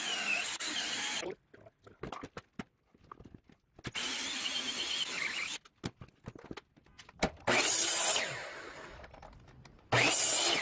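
A cordless drill drives a hole saw through a wooden board in two steady runs, with clicks and knocks in between. Then a miter saw makes two short loud cuts, near the end, and the sound trails off after each one.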